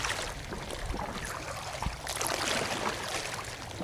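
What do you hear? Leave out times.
Running water gurgling and splashing continuously.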